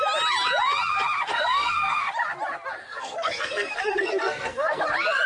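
Several women shrieking and laughing at once, high squeals and giggles overlapping, as a group reacts to someone reaching into a mystery box.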